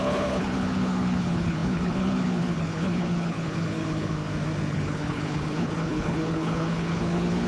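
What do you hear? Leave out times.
The SMP Racing BR1 LMP1 prototype's AER twin-turbo V6 at racing speed, heard from inside the cockpit.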